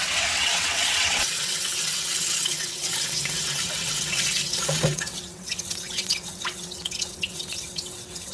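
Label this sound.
water tap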